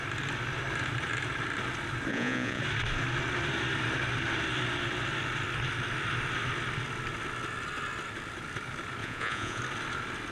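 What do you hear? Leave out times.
Dirt bike engine running along a stony track, with a few sharp clicks of stones.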